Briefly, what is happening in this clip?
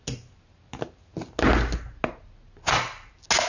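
Small neodymium magnetic balls clicking and snapping together in irregular bursts, with longer scraping stretches as slabs of balls slide against a plastic card and against each other.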